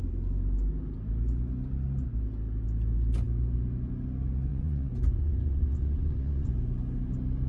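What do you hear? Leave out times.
Car cabin noise while driving: a low engine and road rumble.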